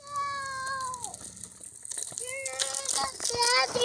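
A young child's long high-pitched call that falls away at its end, then shorter rising calls, over clicking and rattling from a balance bike rolling along the path.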